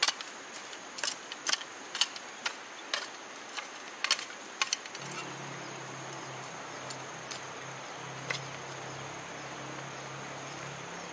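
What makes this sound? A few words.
hoe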